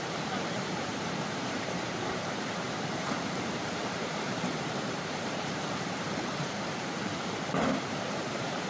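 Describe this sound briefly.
Steady rushing water noise with a few sharp knocks.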